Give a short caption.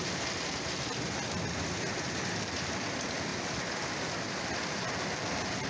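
Heavy rain pouring steadily in a thunderstorm.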